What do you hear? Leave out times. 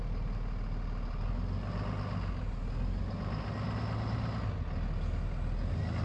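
Diesel engine of a Nexus super-C motorhome on an International truck chassis running steadily as the motorhome creeps forward and turns.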